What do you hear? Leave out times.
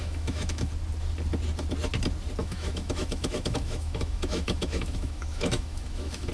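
Screwdriver loosening metal hose clamps on the hoses of a Lectrasan marine toilet treatment unit: irregular small metallic clicks, scrapes and knocks, over a steady low hum.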